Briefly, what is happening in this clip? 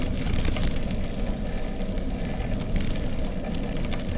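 Wind buffeting the microphone of a camera riding along on a moving bicycle: a loud, steady, rumbling rush, with now and then a light click or rattle on top.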